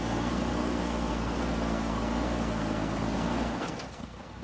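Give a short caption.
JCB 3DX backhoe loader's diesel engine working hard as the front loader pushes and lifts soil. The engine note drops back briefly several times and climbs again.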